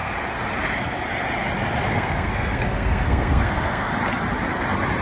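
Wind buffeting the microphone over a steady rushing hiss, with a stronger gust of low rumble about three seconds in.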